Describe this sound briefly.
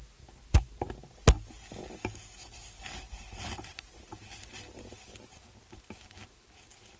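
Handling noise on a 360-degree camera's microphone as it sits on a man's head: hair rubbing and scratching against the camera.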